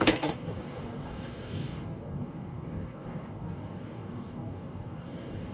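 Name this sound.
hand tools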